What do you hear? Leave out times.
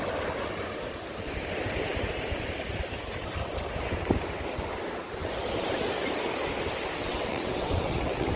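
Surf washing onto a sandy beach, with wind gusting against the microphone.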